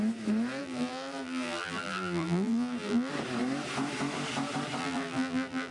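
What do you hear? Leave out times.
BMW E21 3 Series rally car driven flat out on a gravel stage, its engine revving up and down repeatedly through gear changes and lifts for the corners.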